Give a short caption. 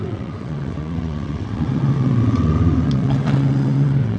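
Formation of Aermacchi MB-339 jet trainers passing overhead.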